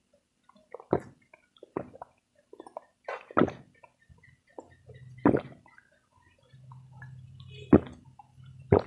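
Close-miked gulping and swallowing while drinking from a glass: a loud wet gulp every second or so, with smaller mouth and swallowing sounds between.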